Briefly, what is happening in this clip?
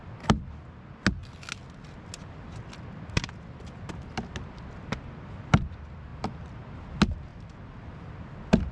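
Axe splitting a piece of old cedar into kindling.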